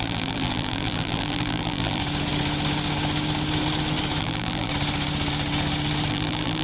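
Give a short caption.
Engine-driven paddy threshing machine running steadily while rice stalks are fed through it, a continuous machine hum with a steady pitch.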